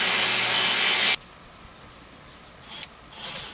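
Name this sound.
table saw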